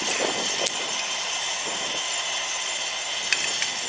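Military cargo truck driving slowly away, its engine and tyres making a steady running noise, with a few faint clicks.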